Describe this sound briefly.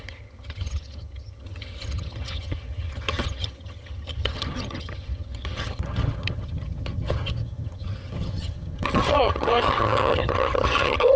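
A man groaning and grunting without words while biting and chewing a Clif bar frozen hard as ice, with crunching bites.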